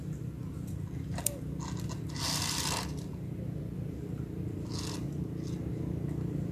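Macaque handling and mouthing a hard plastic toy motorbike: scattered clicks and scrapes of plastic, the loudest a crunching scrape about two and a half seconds in and a shorter one about two seconds later, over a steady low background hum.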